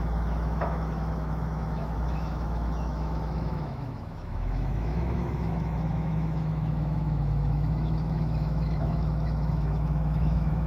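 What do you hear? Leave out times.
Volvo 200 hydraulic excavator's diesel engine running steadily as the machine works.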